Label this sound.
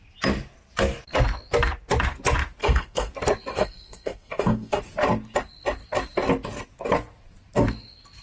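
bamboo chopping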